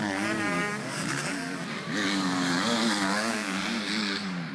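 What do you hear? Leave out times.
Several MX2-class motocross bikes racing on a dirt track, their engines revving up and down over and over as the riders shift and accelerate past.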